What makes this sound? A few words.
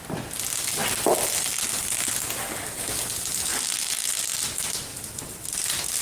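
masking tape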